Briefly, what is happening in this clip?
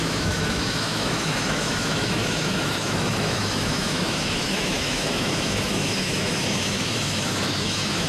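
Bell 429 twin-turbine helicopter running on the ground with its main and tail rotors turning. There is a steady turbine whine over the rotor noise.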